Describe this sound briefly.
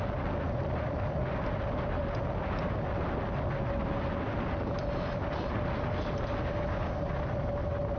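Heavy wind buffeting an action camera's microphone on a fast downhill bicycle ride, a steady rushing noise with a steady tone running under it.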